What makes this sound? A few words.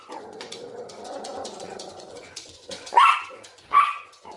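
dog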